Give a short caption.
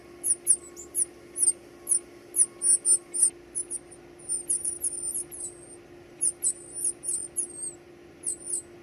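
Northern cardinal nestlings begging at the nest.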